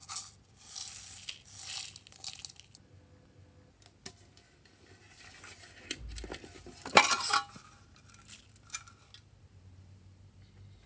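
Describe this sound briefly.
Hands handling small plastic pots and packaging while sprinkling sequins into a glass dish of slime: rustling and crinkling, with two sharp clacks.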